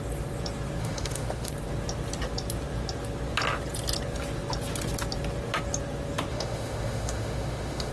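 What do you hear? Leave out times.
Light, scattered clicks and taps of small containers being handled on a workbench: a jar of liquid latex masking and a small plastic paint cup.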